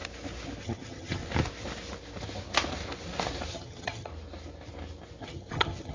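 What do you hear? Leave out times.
Paper bag of instant corn masa flour crinkling and rustling as the flour is poured out into a plastic bowl, with several sharp crackles of the paper.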